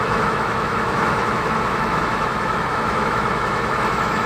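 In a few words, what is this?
ferry engine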